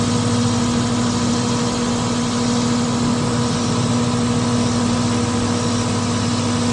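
Carrier 3-ton R410A air-conditioner condensing unit running steadily: an even electrical hum from the compressor under the constant rush of the condenser fan.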